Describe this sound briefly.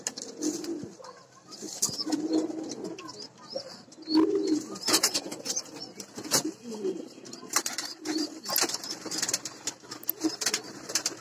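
Male Hungarian pigeon cooing in courtship.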